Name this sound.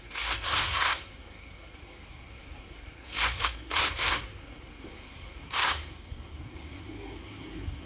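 air blow gun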